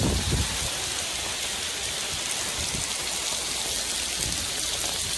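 Heavy tropical rain pouring down hard in a steady, dense hiss. A few low rumbles of strong wind gusting onto the microphone break through it, the biggest right at the start.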